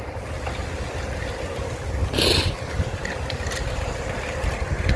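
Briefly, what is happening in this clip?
Wind rumbling on the microphone over tyre noise from a bicycle rolling along an asphalt bike lane, with a faint steady hum underneath.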